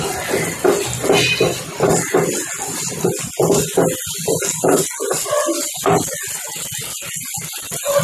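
Chopped onions sizzling in hot oil in a non-stick pan while a wooden spatula stirs them, scraping and tapping the pan over and over. There is one sharper knock of the spatula about five and a half seconds in.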